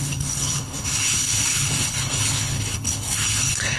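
Hands rubbing and smoothing a glued cardstock panel flat onto its card backing: a faint, even rubbing, with a short tap near the end.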